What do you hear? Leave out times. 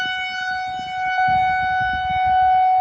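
Outdoor civil-defense warning sirens sounding a steady, held tone, more than one at once at slightly different pitches.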